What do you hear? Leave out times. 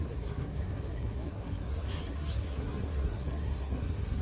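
Large diesel passenger river launches running at speed side by side: a steady, loud low engine rumble mixed with rushing water and wash.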